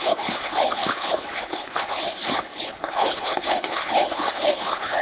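A long-handled ladle stirring a thick, nearly finished halwa in a heavy iron kadai: a rhythmic wet churning a few strokes a second, with sharp clicks as the ladle knocks the pan.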